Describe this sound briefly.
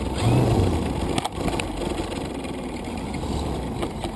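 Model airplane rolling over rough asphalt, heard from on board: a rattly rumble from the wheels and airframe.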